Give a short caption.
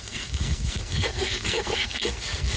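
Cleaver-style chef's knife slicing through raw meat on a wooden cutting board, with light knocks of the blade on the board.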